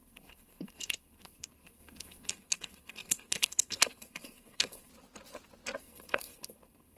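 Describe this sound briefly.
Hand screwdriver driving a screw through a steel drawer-slide rail into a wooden panel: faint, irregular clicks and ticks of the tool and screw.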